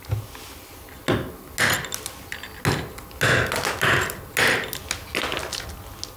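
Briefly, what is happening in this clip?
Hand hammer striking and splitting small pieces of stone on a block, cutting them into little cubes.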